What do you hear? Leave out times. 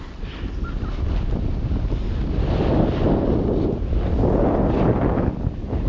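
Wind rushing over the microphone of a camera riding down a ski slope, mixed with the scrape of a snowboard's edges on packed snow, rising and falling as the rider turns.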